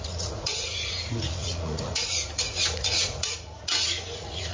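A metal utensil stirring food in a cooking pot, with irregular scrapes and clinks against the metal, over a steady low hum.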